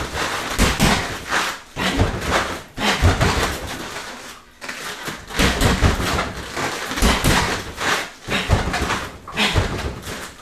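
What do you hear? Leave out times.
Irregular thuds and shuffling from a kickboxing combination of punches and knee strikes, with barefoot steps on foam floor mats, coming in quick clusters, with sharp breaths in between.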